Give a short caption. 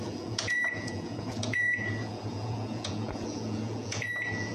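Dawlance microwave oven's touch keypad beeping as its keys are pressed to set the cooking time.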